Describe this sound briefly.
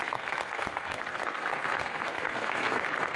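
Audience applauding as the choir's last held note dies away.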